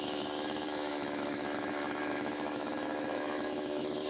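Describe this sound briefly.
Ogawa two-stroke petrol chainsaw with a 22-inch bar running at a steady, unchanging speed, with no revving and no cutting load.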